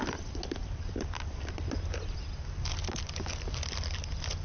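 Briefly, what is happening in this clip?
Handling of a plastic tackle box and a soft-plastic bait bag: sharp plastic clicks and knocks.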